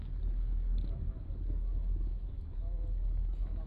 富岡港, Taitung City - Walking in the dock
In the dock, Walking in the dock